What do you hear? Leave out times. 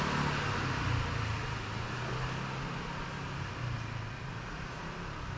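Street traffic.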